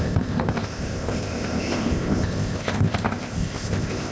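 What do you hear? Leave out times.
Wind buffeting an action-camera microphone and the rush of a steel hardtail mountain bike riding fast down a rough trail, with occasional knocks and rattles from the bike.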